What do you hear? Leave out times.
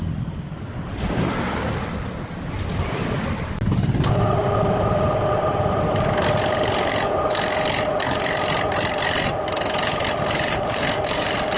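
Wood lathe spinning a large log blank while a turning tool cuts into it, a rough, continuous scraping and tearing of wood broken by many brief gaps as the tool bites and lifts, over the steady whine of the lathe's motor.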